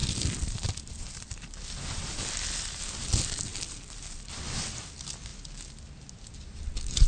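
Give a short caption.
Dry shaved soap curls crunching and crackling as they are squeezed, rubbed and crumbled between the fingers, in irregular bursts with quieter lulls in between.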